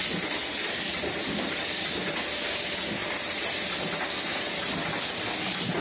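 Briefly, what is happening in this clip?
A single-colour Roland Miehle Parva offset printing press running steadily as it prints sheets of board, a dense, even mechanical noise.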